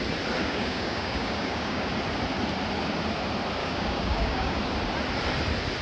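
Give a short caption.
Steady rushing of the Kamieńczyk stream and its waterfall in the rocky gorge, an even, unbroken roar of water.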